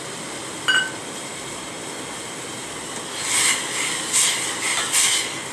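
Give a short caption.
Metal ladle scraping and clinking against the sides of a steel pot as sugar syrup is stirred, in groups of strokes, over a steady background hiss.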